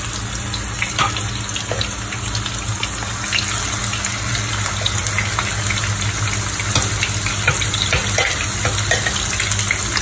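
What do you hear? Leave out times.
Fish steaks sizzling in hot oil in a frying pan: a steady hiss full of small crackles, with a few louder spits as more pieces go into the oil.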